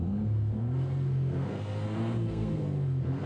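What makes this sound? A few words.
car exhaust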